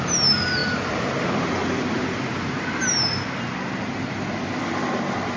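Steady rumble of road traffic, with two short, high bird whistles, each falling in pitch, about three seconds apart.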